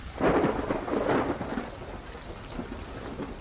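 Rain falling steadily, with a roll of thunder that swells about half a second in and fades away over the next second or so.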